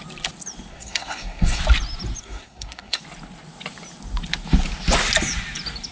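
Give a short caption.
Outdoor ambience on open water: birds chirping over a low, gusty wind rumble on the microphone, with several sharp clicks scattered through.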